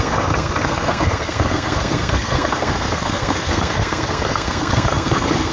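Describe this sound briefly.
Bajaj Pulsar 150's single-cylinder engine running steadily at a cruise of about 55 km/h, mixed with a steady rush of wind and road noise.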